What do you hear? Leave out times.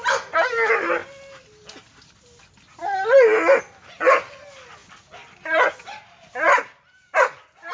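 Dogs barking and yelping in repeated loud bursts, with a few quieter stretches in between.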